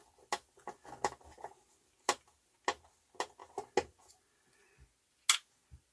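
Small, sharp clicks and taps of fingers and a small screw on the plastic disc carousel of a Yamaha CDC-625 CD changer as the carousel's centre retaining screw is worked loose by hand. The clicks come irregularly, with a sharper click a little after five seconds.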